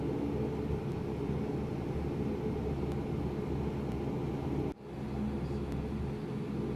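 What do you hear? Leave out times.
Aircraft engines running steadily, heard from inside the passenger cabin as the plane moves along the runway: a low, even drone with a hum of several steady tones.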